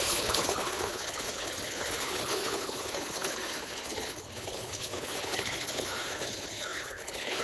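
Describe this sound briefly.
Electric drive motors of a 4x4 RC stunt car whirring as it drives about, with its roller wheels rolling over dirt and concrete. The whir cuts out briefly a few times.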